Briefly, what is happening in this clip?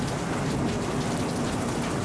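Heavy thunderstorm rain heard from indoors: a steady downpour with scattered sharper drop ticks, and thunder rumbling beneath it.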